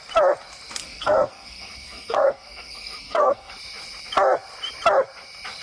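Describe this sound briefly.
Coonhound barking treed, looking up the tree.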